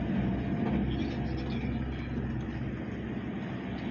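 Engine and road noise of a moving vehicle heard from inside its cabin: a steady low drone.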